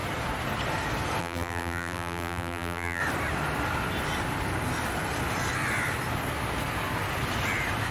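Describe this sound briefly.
Crows cawing about half a dozen times over the steady rumble of a passenger train rolling away along the track.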